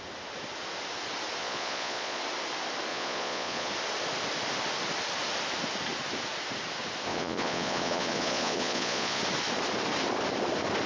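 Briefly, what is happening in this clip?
Wind gusting over the microphone as a rushing, surging noise.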